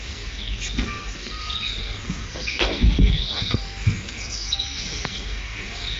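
Small birds chirping in the background over a steady hiss, with a few soft low thumps a little past halfway.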